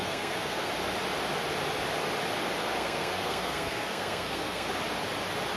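Steady, even background noise with a faint low hum, unchanging throughout.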